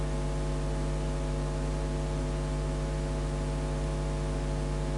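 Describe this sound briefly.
Steady electrical mains hum: a constant low buzz with many overtones, unchanging in level.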